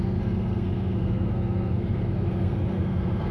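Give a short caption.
Boat's diesel engine running steadily underway, with wake water churning alongside.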